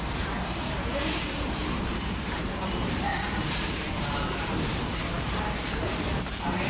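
Paint roller rubbing back and forth, a quick series of soft, hissy strokes a few times a second.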